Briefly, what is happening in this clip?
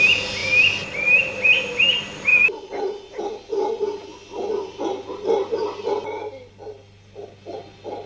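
Animal calls.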